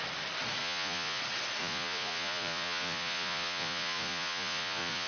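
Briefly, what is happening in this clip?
Firework fountains (carretilles) on devils' pitchforks, burning with a loud, steady hiss of spraying sparks.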